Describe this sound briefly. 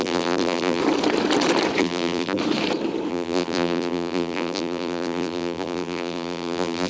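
Steady wind and rolling noise from riding a 1991 Scott Montana bicycle: air rushing over the camera microphone and tyres on the road, with many small scattered clicks and rattles.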